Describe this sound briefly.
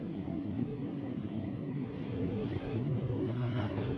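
A passenger train running along the track, heard from an open carriage window: a steady rumble of wheels and carriage with rushing air.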